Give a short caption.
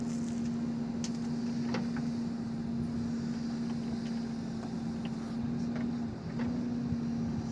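JCB 3DX backhoe loader's diesel engine running at a steady drone while it digs and loads, with scattered knocks and clatter of rock and dirt against the bucket and into the tipper truck's steel body.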